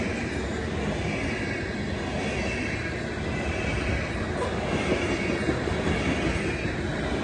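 Freight train of covered hopper cars rolling past close by, with steady wheel-on-rail noise and clatter over the rail joints and a faint high wheel squeal.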